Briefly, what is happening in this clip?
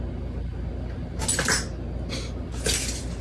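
A dog's claws clicking and scrabbling on a wood floor, with its collar tags jingling, in several short scattered bursts as it leaps and turns chasing bubbles.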